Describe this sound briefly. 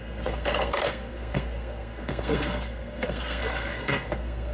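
Kitchen handling sounds of baking dishes on a countertop while fish fillets are arranged in them: a few light knocks and clicks.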